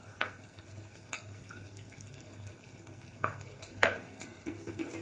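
Thick masala paste with curd simmering in a steel kadai, bubbles bursting with sharp little pops about four times over a faint low hum.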